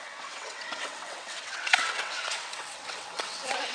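Footsteps walking on stone paving, soft scuffs with a few sharper taps.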